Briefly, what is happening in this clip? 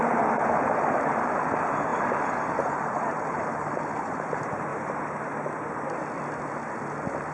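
Steady rushing engine noise with a faint low hum, fading gradually as its source moves away.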